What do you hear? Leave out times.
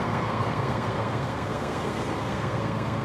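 Keestrack B4 mobile jaw crusher being started for a jaw reset: a run of quick high warning beeps as the key is turned.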